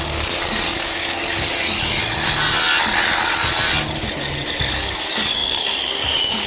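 A 9-inch angle grinder with a carborundum blade grinds down the sharp edge of a concrete slab, rounding it off. Its motor gives a steady high whine over the rasp of the blade on concrete. The whine changes about three and a half seconds in and dips slightly in pitch as the blade bears in.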